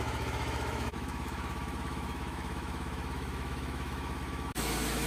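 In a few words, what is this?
sawmill engine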